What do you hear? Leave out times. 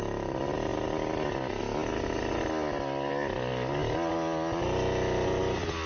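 Dirt bike engine under way, revving up and down with the throttle.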